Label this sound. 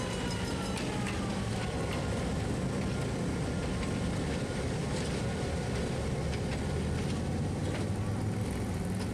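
diesel locomotive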